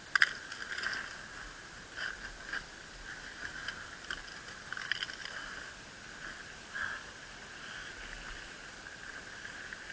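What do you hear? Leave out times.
Muffled handling noise from a body-worn action camera: scattered knocks and scrapes as the wearer moves over rocks.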